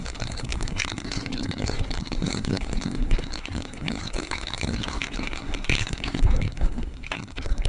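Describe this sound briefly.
Road and wind noise picked up by a loosely mounted 808 #3 keychain camera on a moving vehicle, with a steady low hum under it. Frequent crackles and knocks come from the camera shifting on its loose mount.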